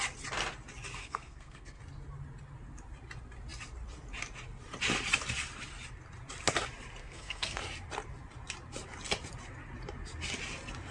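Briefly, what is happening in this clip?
Stiff cardstock being handled: rustling, rubbing and creasing with scattered soft clicks and taps as fingers press the taped seams of a paper box together.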